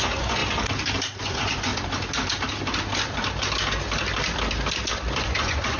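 Belt-driven flour mill (atta chakki) running: an electric motor turning flat belts over large pulleys, a steady low hum under fast, irregular mechanical clattering.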